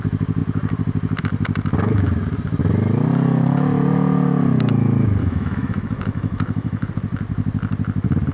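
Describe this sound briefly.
Motorcycle engine idling.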